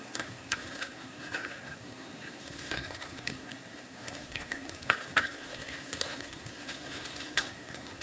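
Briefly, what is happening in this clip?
Budgerigar bathing in a shallow plastic tub of water among wet lettuce leaves: faint, irregular little splashes, flicks and patters of water as it ducks and flutters, scattered throughout.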